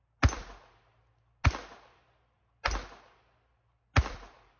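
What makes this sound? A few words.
pistol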